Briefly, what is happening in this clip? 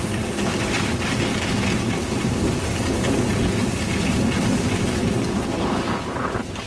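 Wind buffeting the camera microphone on an open ski slope.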